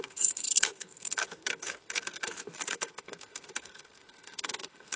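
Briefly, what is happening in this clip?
Small metal screws and nuts clinking and rattling as they are picked up and fitted through 3D-printed plastic bridge pieces, with many quick, irregular clicks and taps.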